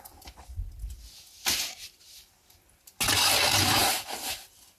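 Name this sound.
stones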